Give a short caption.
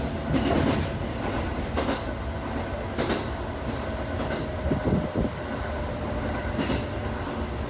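A Chichibu Railway electric express train running along the track, heard from inside at the front of the car: steady running noise with a constant whine, and irregular clacks of the wheels over rail joints.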